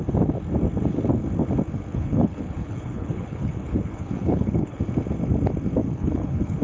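Wind buffeting the microphone of a camera on a moving bicycle: a low, rough rumble that rises and falls unevenly.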